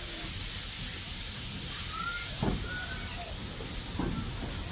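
Steam hissing loudly and steadily from the 1919 Hawthorn Leslie tank engine as it starts away, the cylinder drain cocks open, with two heavier chuffs about a second and a half apart.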